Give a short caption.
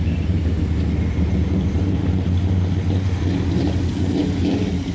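Construction machinery engine running steadily.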